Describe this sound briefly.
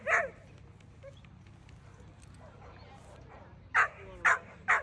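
Young American Pit Bull Terrier giving seven short, high barks or yips in three clusters.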